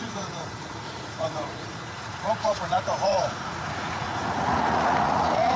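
A security patrol car rolling slowly up close, its tyre and road noise building steadily from about three and a half seconds in.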